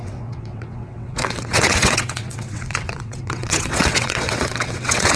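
Thin clear plastic jewelry bags crinkling as they are handled and jewelry is pulled out of them, in irregular bursts that start after about a second and a half of quiet, with a sharp crackle about four seconds in.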